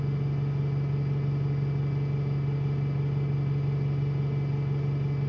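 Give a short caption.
Wright StreetLite single-decker bus standing still with its engine idling, heard from inside the passenger saloon: a steady low hum that does not change.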